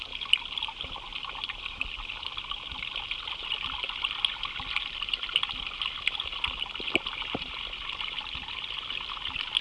Soundscapes > Nature
020 BOTANICO FOUNTAIN HIDROPHONE 2 BIG
fountain, hydrophone, water